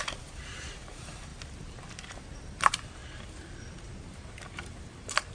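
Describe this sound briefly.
Wood fire crackling under a clay cooking pot.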